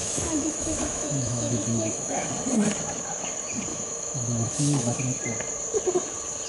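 Steady high-pitched insect drone of crickets or cicadas, with faint low sounds and a couple of soft rustles now and then.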